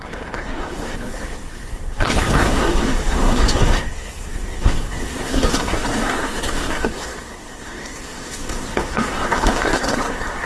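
Steel hardtail mountain bike, a custom Dawley Rallye, rolling fast over loose dirt and dry leaves, its tyres crunching and the bike clicking and rattling. A sharp, loud thud about two seconds in is the landing off a small rock drop.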